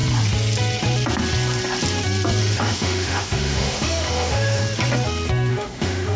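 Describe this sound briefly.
Chopped garlic and spring onions sizzling in garlic butter and olive oil in a frying pan as a wooden spatula stirs.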